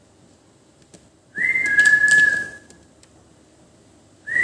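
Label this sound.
parakeet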